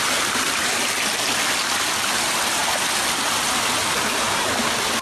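Shallow creek running over rocks, a steady rushing babble that cuts off abruptly near the end.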